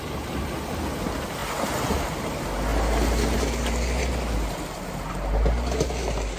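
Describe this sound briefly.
Four-door Jeep Wrangler driving through a shallow creek crossing.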